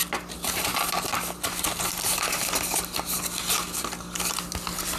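Plastic cash envelopes and paper bills crinkling and rustling as they are handled in a ring binder, with many irregular small clicks and taps.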